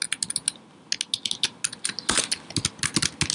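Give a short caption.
Typing on a computer keyboard.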